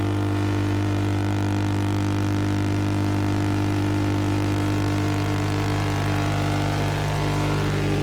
Soundscapes > Other
Pulsing Wave
Electromagnetic recording using SOMA and zoom h2n.
SOMA, pulsating, electrical, noise, appliance, drone, electromagnetic, hum